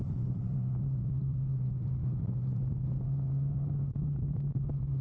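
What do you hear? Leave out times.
Motorcycle engine running at a steady cruise, a constant low drone with wind and road hiss that swells and fades.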